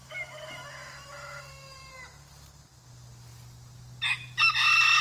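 Roosters crowing twice: a fainter crow in the first couple of seconds, then a much louder crow starting about four seconds in.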